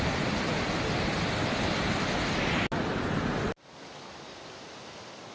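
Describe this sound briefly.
A river in violent flood rushing past, a loud, even rush of water.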